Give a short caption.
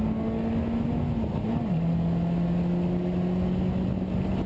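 Engine of a vintage British race car heard onboard from the open cockpit, pulling hard with the revs climbing.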